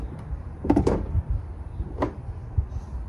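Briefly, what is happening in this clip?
A few light knocks and clinks of tools and parts being handled in a car's engine bay, as the ignition coil rail is picked up for refitting, over a low steady rumble.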